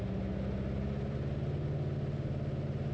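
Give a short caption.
Waco YMF-5 biplane's Jacobs R-755 seven-cylinder radial engine running hard on the takeoff roll.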